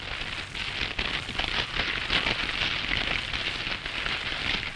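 Burning marsh reeds crackling: a steady dense crackle with many small pops throughout.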